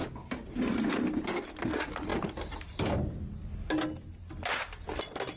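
Rummaging in a metal toolbox: an irregular run of knocks and clatters as tools are shifted about to find the tire levers.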